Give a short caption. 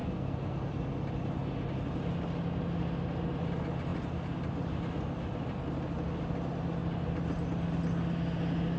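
Steady cabin noise of a vehicle driving at highway speed.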